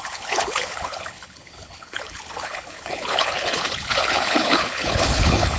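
Shallow water splashing and swishing as a person wades through it, getting louder toward the end, with a low rumble coming in about four and a half seconds in.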